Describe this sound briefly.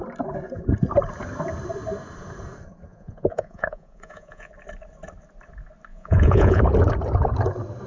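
Scuba diver breathing through an open-circuit regulator underwater.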